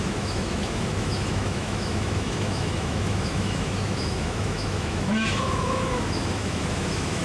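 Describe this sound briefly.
Rural outdoor ambience.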